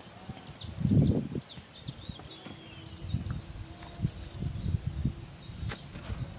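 Outdoor ambience with small birds chirping in short, quick high calls, over a few low muffled rumbles, the loudest about a second in.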